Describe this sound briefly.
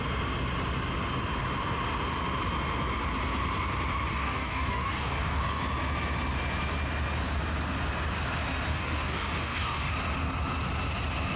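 Diesel-electric freight locomotives running slowly past at close range. A deep, steady engine rumble lies under higher whining tones that slowly rise and fall.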